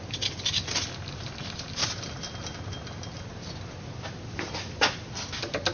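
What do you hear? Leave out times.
Scattered metallic clicks and knocks from hand tools and engine parts being handled at the accessory-drive pulleys.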